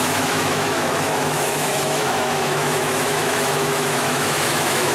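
A field of dirt late model race cars racing on a dirt oval, their engines running loud and steady, with several engines overlapping as the pack passes.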